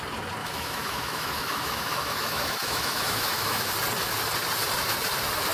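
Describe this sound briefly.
52 HP diesel-engine-driven dewatering pump running steadily.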